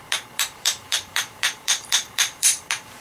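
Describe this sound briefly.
Paint spattering: a stiff, paint-loaded brush is drawn again and again across a handheld spatter tool, giving a sharp click with each stroke. There is a quick run of six clicks, a short pause.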